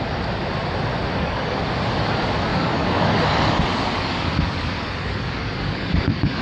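Surf washing onto a sandy beach, swelling to a peak about halfway through. Then comes one sharp firework bang, followed near the end by a quick cluster of firework bangs.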